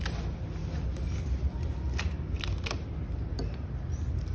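Screwdriver and fingers scraping and prying damp, rotten wood core out of an opened fiberglass boat rudder: scattered scratches and sharp clicks, a handful in all, over a steady low rumble. The wood has rotted from water seeping in.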